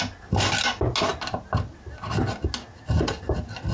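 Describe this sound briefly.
Screwdriver scraping and clicking against the inside of a cast-metal chainsaw crankcase in short, irregular strokes, cleaning out debris.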